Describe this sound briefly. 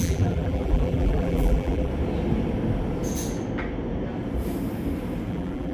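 U-Bahn subway train running, heard from inside the carriage.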